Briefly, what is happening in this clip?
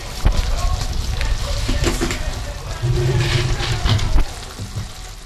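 Canned pilchards sizzling in a pan as they are stirred, with a utensil knocking against the pan now and then.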